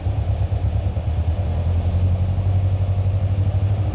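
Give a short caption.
Air-cooled VW Beetle flat-four engine with twin carburettors idling steadily through a 48 mm merge-collector header, 150 mm muffler and twin tailpipes, giving a deep exhaust rumble.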